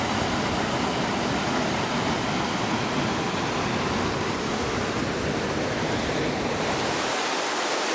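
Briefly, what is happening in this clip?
Steady rushing of water from a waterfall and rocky stream.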